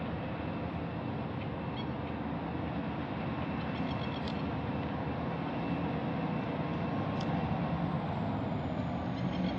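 Diesel locomotive 8106 of the NSW 81 class approaching at the head of a freight train, its engine running with a steady drone that grows a little louder towards the end. A thin high whine wavers in pitch over the second half.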